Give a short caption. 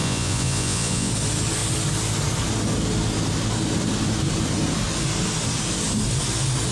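Gravity-feed paint spray gun hissing as it sprays epoxy primer, the hiss swelling and easing from pass to pass.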